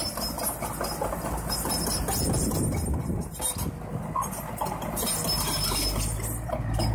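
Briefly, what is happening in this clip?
Case 650K crawler dozer's diesel engine running while its steel tracks clank and rattle over the sprockets and rollers as it moves.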